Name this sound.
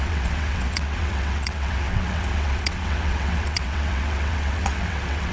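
mouse click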